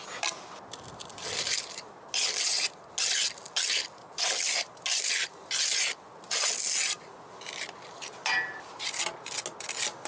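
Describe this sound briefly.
Steel trowel and mortar scraping on brickwork.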